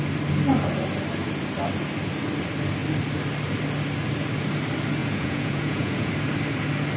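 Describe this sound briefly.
Electrodynamic vibration shaker table running a 75 g shaking test on a thermal weapon sight camera: a steady rushing noise with a low hum.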